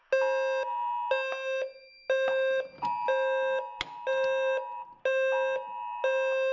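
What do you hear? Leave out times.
Low-frequency fire alarm sounder pulsing a loud low tone in rapid on-off beats. Over it, a Simplex speaker plays the US Emergency Alert System attention tone, the two-pitch alert sound of a phone emergency alert, which the sounder largely drowns out.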